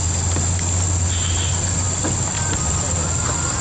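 Steady high-pitched insect drone over the low hum of the stuck Toyota Calya's engine, which drops away near the end, with a few faint clicks.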